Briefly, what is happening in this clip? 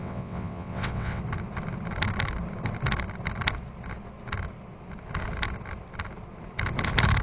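Moving vehicle with a low engine and road rumble, its cabin rattling and clattering on and off.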